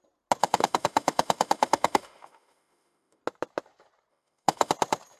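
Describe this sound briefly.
Belt-fed machine gun mounted on a Humvee turret firing.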